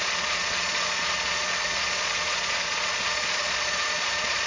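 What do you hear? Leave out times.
8mm film projector running: a steady mechanical whir and fast clatter from the film transport, with steady high tones over a hiss.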